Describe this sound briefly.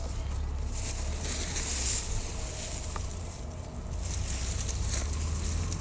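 Splashing and rustling of water plants as a hooked fish is pulled in to the bank, in two noisy stretches over a steady low rumble.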